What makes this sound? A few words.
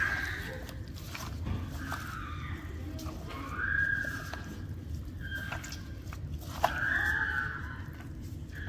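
child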